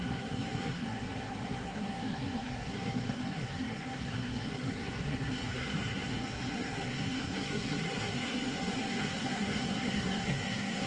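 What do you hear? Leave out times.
Alarko Aldens condensing combi boiler running with its combustion fan and burner firing: a steady rumbling whoosh that grows gradually louder as the boiler is turned up to maximum.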